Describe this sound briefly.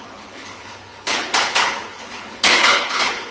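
Metal camping cookware and gear clattering and knocking on a stainless-steel table as it is handled: a string of irregular sharp knocks and clinks.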